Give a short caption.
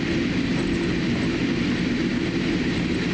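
Steady cabin noise of a Boeing 787-8 taxiing, heard from inside the cabin: the engines' even hum and the rumble of the roll, with no change in level.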